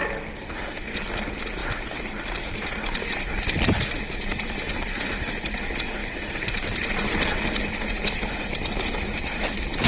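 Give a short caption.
Mountain bike rolling down a wet, muddy dirt trail: steady tyre and frame rattle, with a few sharp knocks as the wheels hit bumps and roots.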